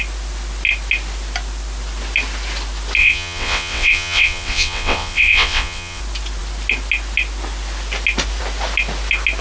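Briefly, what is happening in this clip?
Thermo Scientific RadEye G-10 gamma survey meter giving its audible count signal.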